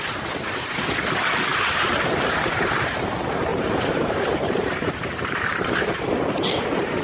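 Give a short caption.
Wind rushing over the microphone of a handheld camera carried by a skier moving downhill, mixed with the hiss of skis sliding over soft, slushy snow. The rush swells and eases as speed changes.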